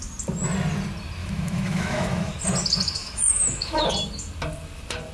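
A metal baking pan scraping across the steel floor of a wood-burning stove's oven, then the stove's sheet-metal oven door clanking shut about four seconds in, with a lighter knock a second later.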